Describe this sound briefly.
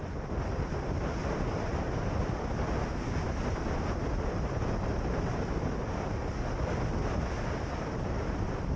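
Steady wind noise buffeting the microphone of a camera riding on a bicycle during a fast downhill descent.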